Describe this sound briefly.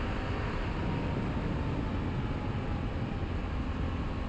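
Honda Africa Twin parallel-twin engine pulling hard under a riding rider.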